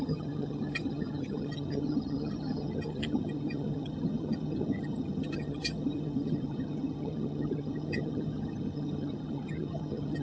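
Propane burner of a Devil Forge melting furnace running steadily with a continuous rushing sound, flames venting from the lid, with occasional faint ticks and crackles over it.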